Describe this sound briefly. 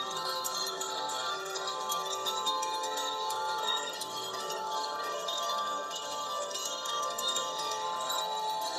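Several hand-held Koshi chimes, bamboo-bodied wind chimes, swung so that their tuned inner rods ring in many overlapping sustained tones.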